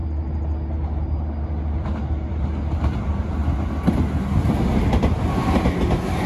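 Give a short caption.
Blue 'The Royal Express' electric train running along the station platform, its wheels clattering over rail joints above a steady low hum.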